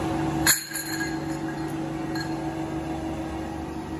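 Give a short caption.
Short cut steel tube pieces clinking against each other as they are handled.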